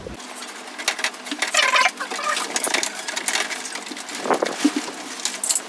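Hands working at the back of an air-conditioner indoor unit: irregular faint rustling and small clicks of plastic casing and pipe covering being handled.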